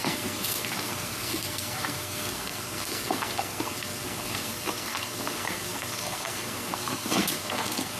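Horse mouthing and biting at a whole apple stuck in its mouth: faint, irregular crunches, with one louder noise about seven seconds in.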